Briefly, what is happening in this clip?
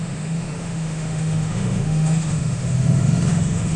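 Hot-air rework station blowing steadily onto a phone circuit board to heat a chip for removal.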